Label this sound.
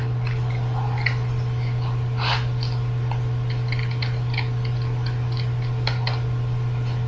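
clicks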